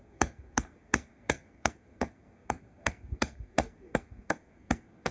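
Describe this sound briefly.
Hatchet chopping into a wooden spoon blank held on a wooden chopping block.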